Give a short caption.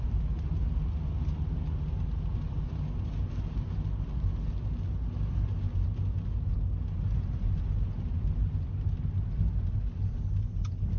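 Car driving on a wet road, heard from inside the cabin.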